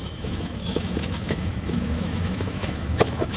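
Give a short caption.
Dry twigs and roots rustling and crackling as they are handled and pushed between the stones of a mud-and-stone stove.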